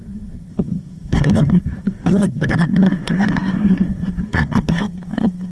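1976 Honda XL350's single-cylinder four-stroke engine idling steadily, with irregular knocks and rustling handling noise over it from about a second in until near the end.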